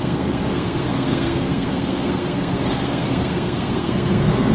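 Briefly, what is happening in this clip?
Scania OmniCity city bus engine and drivetrain heard from inside the cabin, a steady hum with two held tones.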